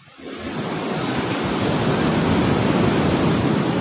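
Surf breaking and washing up the beach: a rushing wave sound that swells in the first second, holds, and begins to fade near the end.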